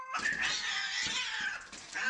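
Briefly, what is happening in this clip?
Domestic cats in a standoff caterwauling.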